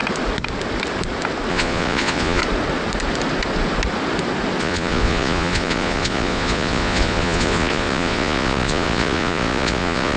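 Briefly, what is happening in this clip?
Steady rush of a river flowing over stones, with frequent sharp crackles and pops from a burning stick-bundle Swedish torch.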